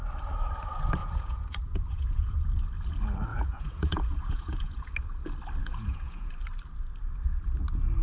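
Small boat drifting at the waterline under a dock: a steady low rumble of water and wind on the microphone, broken by a few sharp knocks, the loudest about three and a half seconds in.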